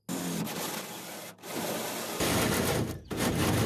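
Cordless drill running a 1 3/8-inch hole saw through the aluminum top of a jon boat bench: a steady grinding cut. It pauses briefly twice and bites harder, with a deeper sound, in the second half.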